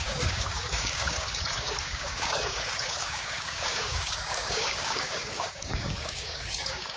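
Flowing river water with wind buffeting the microphone, and a few sharp splashes or knocks, the strongest about six seconds in.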